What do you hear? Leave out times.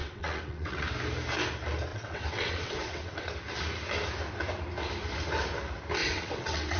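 Wire whisk stirring a dry flour mixture in a plastic bowl: irregular scratchy strokes with light knocks against the bowl, over a low steady hum.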